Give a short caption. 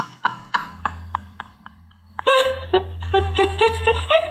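Laughter in staccato "ha" pulses, each one falling in pitch.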